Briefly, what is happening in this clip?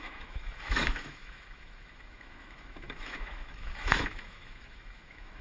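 Rowing pair under way at a steady stroke.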